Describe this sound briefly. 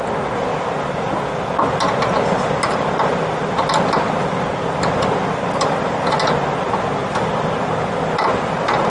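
Irregular sharp metallic clicks and ticks as a tool works the screws of a gas stove's burner jet and valve fitting to tighten it, a couple of dozen in all.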